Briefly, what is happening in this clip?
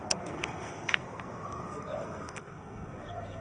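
Hen clucking, with chicks giving short high peeps, and a few sharp taps scattered through.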